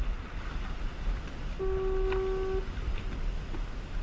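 A single steady beep, about a second long, near the middle, over a low rumble of wind on the microphone.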